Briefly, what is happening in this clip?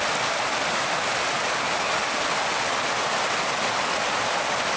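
Rushing water of a small rocky stream running over rapids and stones, a steady hiss.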